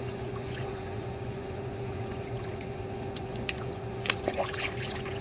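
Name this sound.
water splashing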